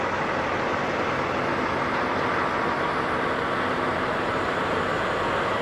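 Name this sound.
truck engine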